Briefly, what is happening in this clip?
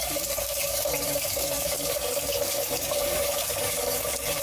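Tap water pouring in a steady stream into a stainless steel pot, splashing into the water already in it as the pot fills.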